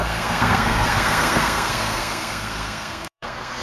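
Road traffic noise: a rushing sound with a low rumble that swells and then fades over about three seconds, broken by a brief total dropout just after three seconds.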